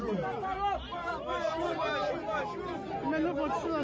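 Speech: a man speaking into a handheld microphone, with chatter from the people around him.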